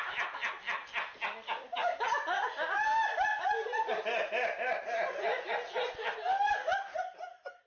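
A group of people laughing in rapid overlapping bursts, dying away near the end.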